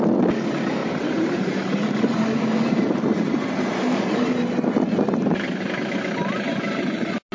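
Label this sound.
vehicle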